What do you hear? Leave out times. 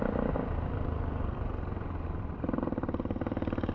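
ATV engine running under throttle, close up, with several brief drops in the note where the throttle is let off or a gear is shifted before it pulls again.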